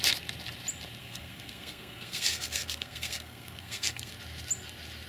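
Crows cawing faintly a few times, short harsh calls spaced about a second apart, over quiet open-air ambience.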